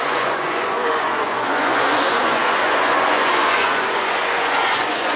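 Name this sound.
race car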